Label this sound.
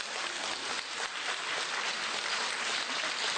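applause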